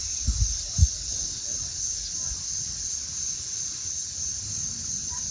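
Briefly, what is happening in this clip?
Evening chorus of crickets: a steady, high, evenly pulsing trill.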